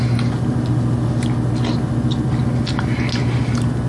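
Soft chewing and small mouth clicks of someone eating a mushy mix of mac and cheese and banana, over a steady low electrical hum.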